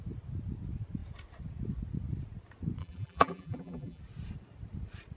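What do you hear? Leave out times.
Dark reclaimed wooden boards being shifted and pressed on a wooden workbench.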